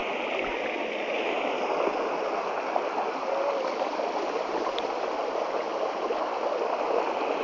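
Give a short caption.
Mountain stream water running steadily.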